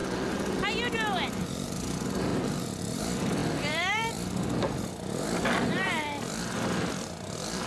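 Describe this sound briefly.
Small-engine snowblower running steadily.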